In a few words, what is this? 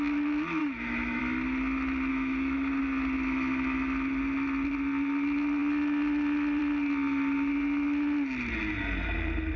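motorcycle engine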